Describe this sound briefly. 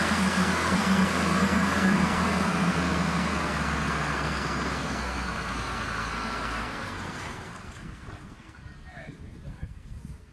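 Diesel engine of a hydraulic stringing machine (puller-tensioner for transmission-line conductor) running loud and steady.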